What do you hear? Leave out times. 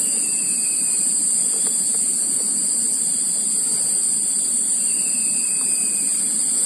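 A steady, high-pitched drone of insects, unbroken throughout.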